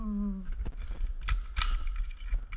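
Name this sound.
rope descender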